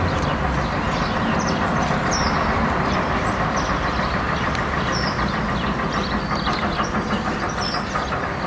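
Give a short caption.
Monk parakeets giving short, high chirping calls over a steady background noise.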